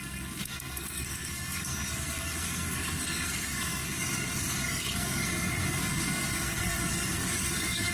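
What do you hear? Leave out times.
Claas tractor engine running steadily as it pulls a Claas Liner 3600 four-rotor rake through cut grass, with a few light clicks scattered through the steady engine sound.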